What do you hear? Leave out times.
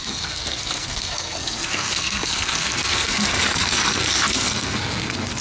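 Water spraying and splashing from the top of a borehole casing onto the ground, a steady gushing that shows the solar-powered submersible pump down the well is running and delivering.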